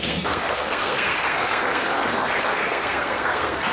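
A room of people applauding, a steady dense patter of handclaps that starts suddenly.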